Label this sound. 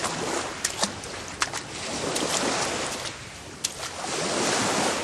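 ocean waves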